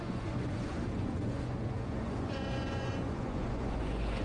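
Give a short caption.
Boat horn sounding four separate blasts on one steady pitch, the last two longer and close together, over a steady rush of boat and stormy sea.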